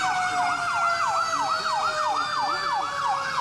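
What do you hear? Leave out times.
Emergency vehicle siren in a fast yelp.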